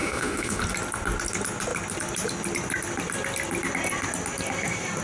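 Cold water poured in a thin stream into a glass tumbler holding mango pulp, splashing and trickling in quick small splashes; the pour stops about five seconds in.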